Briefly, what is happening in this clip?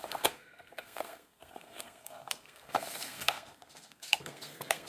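Thin clear plastic clamshell container being handled and pried at to open it: the plastic crackles and clicks irregularly.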